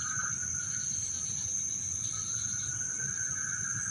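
Steady chirring of crickets and other night insects: a continuous high-pitched tone with a lower steady tone beneath it, which drops out for about a second near the start and then returns.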